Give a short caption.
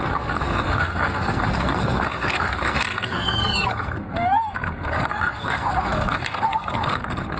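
Steel roller coaster ride heard from a camera on the car: loud wind rushing over the microphone mixed with the rumble of the train on the track, with riders' voices rising over it a few times.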